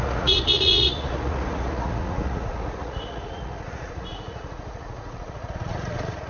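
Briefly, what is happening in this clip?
Motorcycle riding along with engine and road noise.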